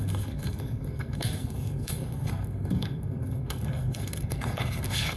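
Clear plastic zipper pouches and pages being handled and turned in a ring binder: a scatter of light, irregular clicks and crinkles.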